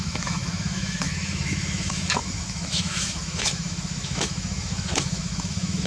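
A steady low hum like an idling engine, under a steady high-pitched drone, with about eight sharp clicks at uneven intervals of roughly half a second to a second.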